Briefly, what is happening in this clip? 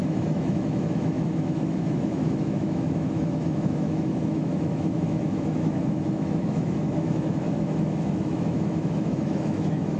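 Steady low drone of engine and airflow noise inside the cabin of a Boeing 747-400 in flight, unchanging throughout.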